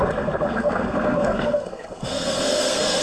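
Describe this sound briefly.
A diver breathing underwater, heard through the camera housing.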